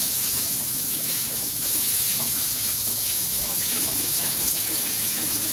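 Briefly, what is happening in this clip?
A steady hiss of water from a hose spraying over pigs and the wet concrete floor of their pen.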